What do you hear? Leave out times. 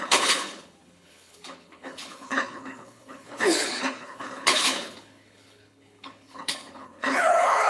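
Heavily loaded barbell's iron plates clanking and rattling several times as a below-the-knee deadlift is pulled from blocks.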